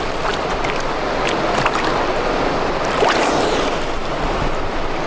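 Water splashing and churning close to the microphone, with scattered sharper splashes, as a person moves through the river.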